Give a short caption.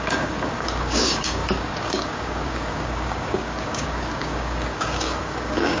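Metal chopsticks clicking and tapping against ceramic bowls and plates as food is picked up, in scattered single clicks with a few louder brief clatters and eating noises.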